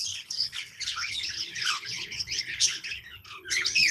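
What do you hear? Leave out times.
Mixed chorus of many caged songbirds and parrots in an aviary: overlapping chirps, whistles and harsh squawks.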